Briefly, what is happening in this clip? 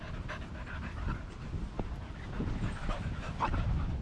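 Small dogs panting close to the microphone in short, irregular breaths as they run about.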